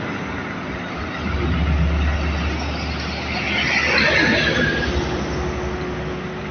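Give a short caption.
Motorway traffic passing: a steady low engine rumble.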